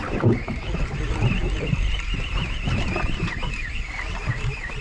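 Steady low rumble of a boat at sea, with water and wind noise, a single thump about half a second in, and a thin high whine that wavers quickly up and down through the second half.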